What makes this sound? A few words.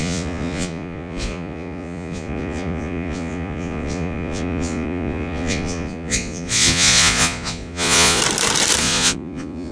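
scissors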